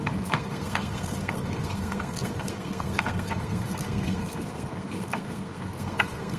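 Hands kneading soft milk-powder and coconut dough in a plastic bowl: faint squishing with scattered light taps against the plastic, over a low steady hum.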